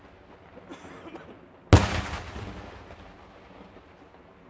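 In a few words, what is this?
firework shell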